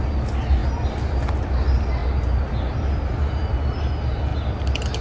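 Outdoor ambience: a steady low rumble with faint high bird chirps, and a short run of clicks about four and a half seconds in.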